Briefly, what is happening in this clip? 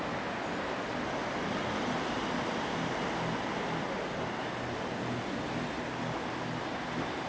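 Mercedes-Benz Travego coach's diesel engine running as the coach passes close by and drives away, slowly fading into steady street traffic noise.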